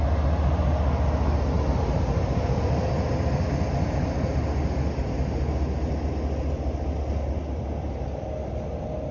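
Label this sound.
freight train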